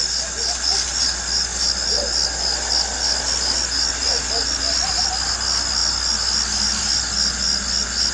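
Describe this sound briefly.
Insect chirping in a fast, even, high-pitched pulse that keeps going without a break, over a steady low hum.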